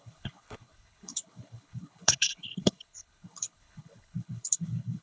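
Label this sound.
clicks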